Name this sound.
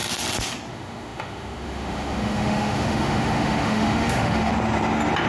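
arc welder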